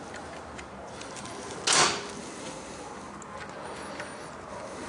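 One sharp metal clink about two seconds in, from a wrench knocking against the muffler mounting bolt and bracket behind the foot peg; the rest is faint background.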